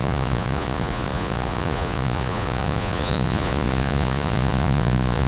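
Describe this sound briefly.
Heavy rain pouring down in a steady, even hiss.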